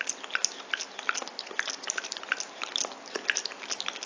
Sound effects > Animals
older cat drinking water schlop
12 year old cat Plombette drinks water. Very faint sound. Recorded with Zoom H2.
drinking, water